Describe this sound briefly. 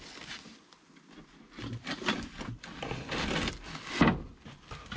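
Handling noise: irregular rustling with scattered knocks and thumps as the camera is picked up and moved about among wooden roof timbers.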